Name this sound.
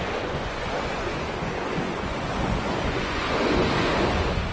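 waves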